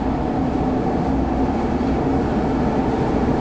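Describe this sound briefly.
Athens Metro Line 1 train running, heard from inside the car: a steady rumble of wheels and motors that grows gradually louder.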